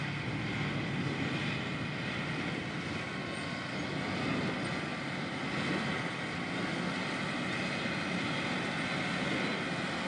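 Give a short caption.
John Deere 8370RT track tractor's 9-litre PowerTech six-cylinder diesel working under load as it pulls a 24-row corn planter. A loud, steady drone with several steady whining tones over it.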